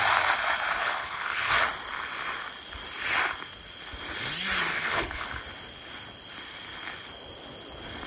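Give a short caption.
Handheld battery milk frother's small motor whining at a steady pitch.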